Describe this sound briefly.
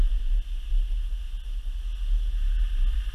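Wind buffeting the microphone during a fast descent on snow, a steady low rumble, with a steady hiss of sliding over groomed snow.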